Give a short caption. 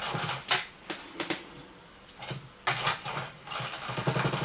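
Small electric motor of a battery-powered spinning butterfly cat toy, whirring as it swings the butterfly around on its wire, with a few sharp knocks.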